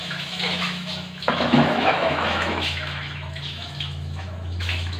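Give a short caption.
Water poured from a plastic dipper over a person and splashing onto a concrete floor, pour after pour, as in a bucket bath.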